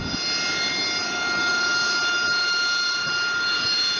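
Military jet engine running, giving a steady high-pitched turbine whine over a rushing noise.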